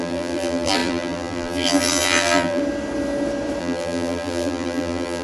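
A small welded steel tee-joint piece handled on a steel welding table: one sharp knock about a second in, then a short scrape as it is slid and set down. A steady hum runs underneath.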